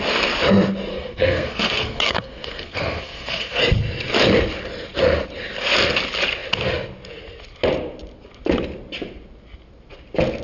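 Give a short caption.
Irregular crunching, knocks and clatter from footsteps over broken plaster and debris, together with handling noise from the jostled handheld camera.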